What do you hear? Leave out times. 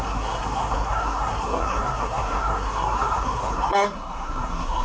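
2002 Mack Vision CX613 tractor's diesel engine running as the truck drives away and comes back around.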